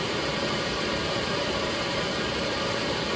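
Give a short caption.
2007 Whirlpool washing machine running through its permanent press cycle, a steady, even machine noise with no rhythmic breaks.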